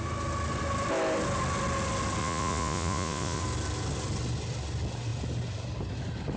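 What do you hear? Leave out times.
A diesel-hauled freight train passing close by.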